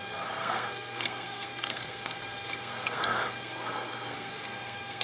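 A 1.5 mm hex driver turning small screws out of an RC crawler's axle housing: faint scraping three times, with a few light clicks of small parts, over a steady electrical hum.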